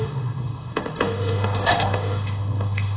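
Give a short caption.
Water poured from a small brass pot over a brass idol onto a brass plate, splashing and dripping, with a few sharp metallic knocks. A low steady hum comes and goes underneath.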